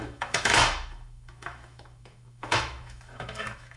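Plastic model parts handled and fitted onto a plastic carrier deck section: a sharp plastic click under a second in and another about two seconds later, with lighter taps and rubbing between.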